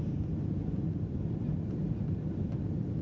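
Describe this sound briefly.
Steady low rumble of a Boeing 777-200's engines and rushing air, heard from inside the passenger cabin in flight.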